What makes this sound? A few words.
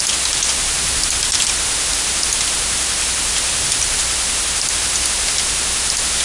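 computer keyboard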